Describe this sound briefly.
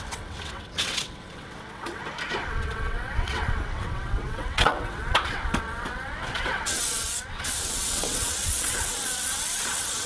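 Paint spray gun on an extension pole spraying top coat onto metal rain gutters. The steady hiss comes with each trigger pull.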